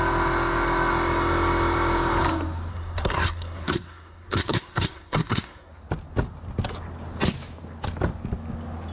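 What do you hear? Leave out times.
Asphalt roof shingles being handled and fitted: rough scraping of the gritty shingles, with many sharp knocks and clicks, some in quick clusters.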